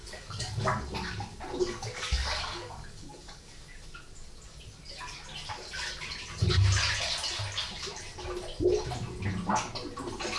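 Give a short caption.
Sea water surging in and out of a small rock cave at the water's edge, the sea's tidal 'breathing'.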